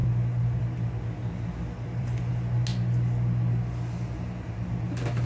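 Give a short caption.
A steady low machine hum.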